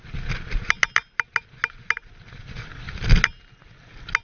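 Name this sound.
mountain bike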